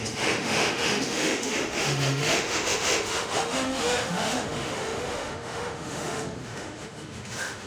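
Rhythmic rasping strokes of hand work on building material, about three strokes a second, strongest in the first half and growing fainter.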